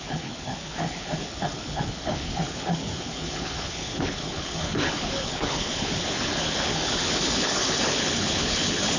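Ex-GWR 0-6-0 pannier tank steam locomotive moving slowly: soft exhaust chuffs about three a second, then three sharp clanks, and near the end a loud steam hiss that swells as the engine draws alongside.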